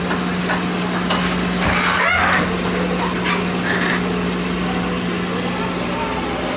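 Steady low hum of an aquarium air pump. There are a few faint clicks and one brief higher-pitched sound about two seconds in.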